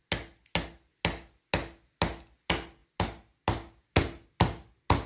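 Rubber mallet striking the spine of a Mora Garberg knife, batoning the blade down through a split of pine. There are about a dozen evenly paced blows, roughly two a second, each a sharp knock that dies away quickly.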